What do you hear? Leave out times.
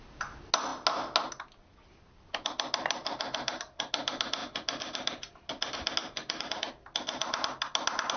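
Ball-pein hammer tapping a steel drift held against a motorcycle's front sprocket nut: a few taps.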